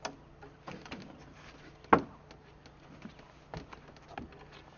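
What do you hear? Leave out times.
Scattered knocks, clunks and clicks from a metal bucket of roofing tar being handled, its lid pressed on, and a ladder being climbed.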